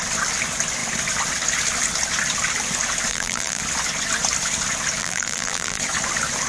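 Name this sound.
fish splashing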